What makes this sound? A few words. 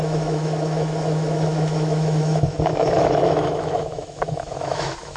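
paintball marker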